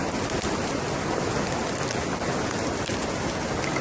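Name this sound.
clicks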